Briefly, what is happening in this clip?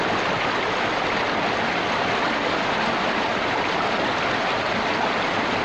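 Small forest spring trickling and splashing down over rocks in a steady, unbroken flow.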